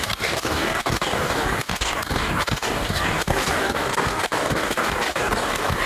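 Wind buffeting the camera's microphone: a loud, rough rushing noise, heaviest at the low end, broken by many brief dropouts.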